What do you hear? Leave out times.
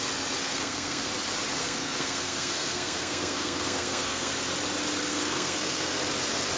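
A rigid-plastic recycling washing line running: a loud, steady mechanical din with motor hum.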